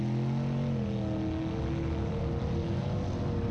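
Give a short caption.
Lifted mud trucks' engines running loud.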